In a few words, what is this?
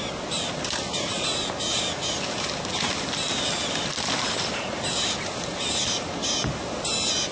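bird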